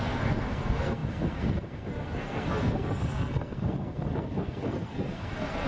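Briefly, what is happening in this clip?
Street ambience of passing car traffic, a continuous uneven low rumble, with wind buffeting the microphone.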